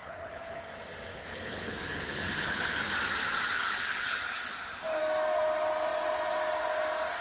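Passenger train hauled by an electric locomotive running past: the wheel and rail rush builds, peaking about two and a half to three and a half seconds in. About four and a half seconds in, a single horn blast sounds for about two seconds.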